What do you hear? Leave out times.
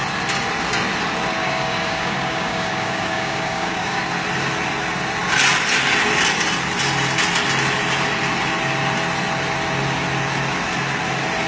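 Amada HFA-400 CNC band saw running with a steady machine hum, set to cut an aluminium tube with a 10 mm wall.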